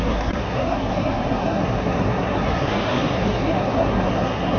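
Steady, continuous noise of an aircraft engine running at an airport, with a faint high whine over it.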